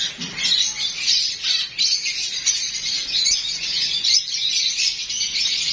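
Many caged parrots chattering and squawking together, high-pitched calls overlapping into a constant din.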